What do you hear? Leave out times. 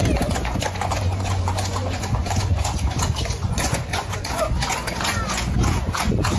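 Horses' hooves clip-clopping at a trot on a tarmac road, a busy run of sharp strikes from more than one horse.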